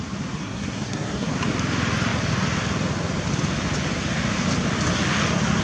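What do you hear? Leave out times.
Steady outdoor background noise.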